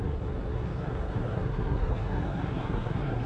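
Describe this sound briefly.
Honda Future motorcycle's single-cylinder four-stroke engine running steadily while riding, with road noise.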